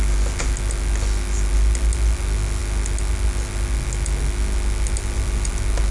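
Scattered clicks of a computer mouse and keyboard over a steady low microphone hum.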